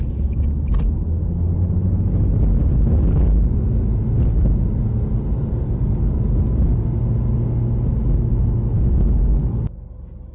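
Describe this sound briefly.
Car being driven, heard from inside the cabin: a steady low engine and road rumble.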